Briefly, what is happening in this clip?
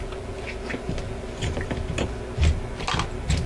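Screwdriver work on a record player's case: scattered light clicks and taps of the tool and screws.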